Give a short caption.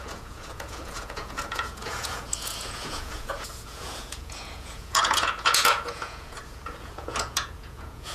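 Small metallic clicks and taps of hand tools and bolts as the remaining bolts on a motorcycle tail tidy bracket are fitted and done up.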